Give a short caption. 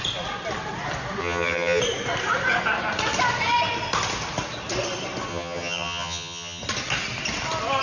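Badminton rally in a large echoing hall: repeated sharp smacks of rackets hitting the shuttlecock, with chirping squeaks of court shoes on the floor as the players move.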